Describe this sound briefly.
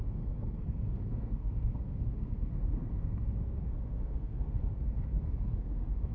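Steady low underwater rumble, with faint small ticks scattered through it.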